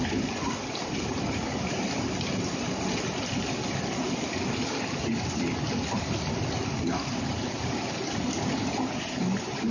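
Steady rain falling, with a few brief louder splashes.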